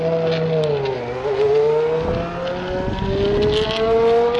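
An engine revving: its pitch drops for about a second and a half, then climbs steadily as it accelerates.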